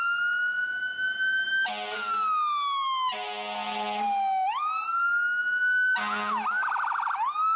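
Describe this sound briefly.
Fire engine's siren starting up and wailing, rising and falling slowly.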